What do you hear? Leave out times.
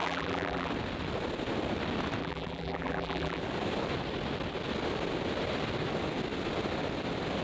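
Loud wind rushing over the microphone of a skydiver's first-person camera in freefall.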